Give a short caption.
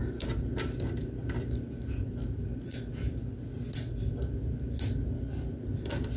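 Small plastic building pieces being handled and pressed together: scattered light clicks.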